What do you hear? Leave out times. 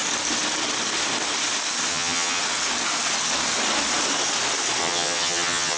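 Prewar Lionel tinplate trains, a 262 steam locomotive and a 254 electric-outline passenger set, running on three-rail track: a steady mechanical rattle of wheels on the rails and of the locomotives' motors and gears.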